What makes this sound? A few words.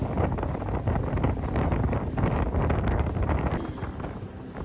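boat motor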